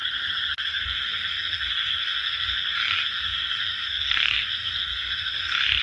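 A frog croaking three times, about a second and a half apart, over a steady, high-pitched chorus of insects.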